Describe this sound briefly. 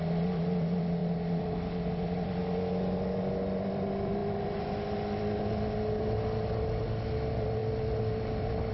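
Motorcycle engine heard from on board, running steadily at low road speed.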